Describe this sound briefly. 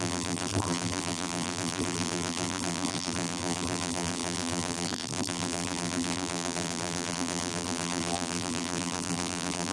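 Two-cylinder Stirling engine running, its pistons and linkages making a fast, steady, sewing-machine-like clatter as it speeds up past about 220 rpm.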